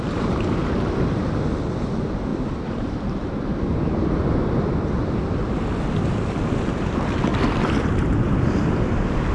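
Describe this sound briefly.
Sea surf washing in, with wind buffeting the microphone as a steady low rumble.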